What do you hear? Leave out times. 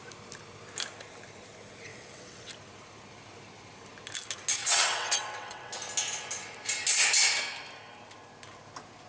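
Metal gate chain clinking and rattling against a gatepost and pipe gate as it is handled and unwrapped. It starts as scattered light clinks.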